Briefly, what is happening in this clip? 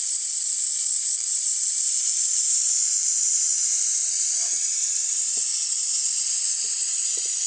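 South American rattlesnake (cascavel) buzzing its tail rattle in a steady, unbroken high hiss, the defensive warning of a stressed, disturbed snake. A few faint knocks sound under it.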